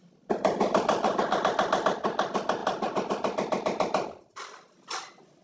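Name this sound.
power drill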